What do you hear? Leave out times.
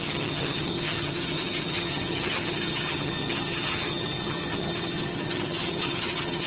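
Fishing boat's engine running steadily at a constant pitch, over a steady rush of water from the foaming wake.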